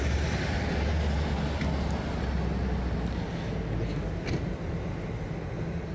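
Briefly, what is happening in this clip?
Steady low hum of an idling vehicle engine.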